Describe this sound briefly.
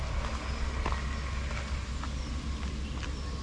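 Footsteps on a gravel footpath over a low, steady rumble, with scattered small bird calls.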